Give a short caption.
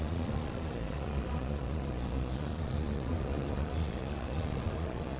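A 1982 Montgomery G&P escalator running, heard from its moving steps: a steady low rumble of the step band and drive with a faint hum.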